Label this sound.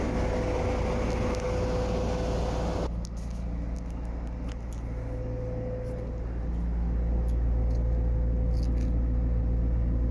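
machinery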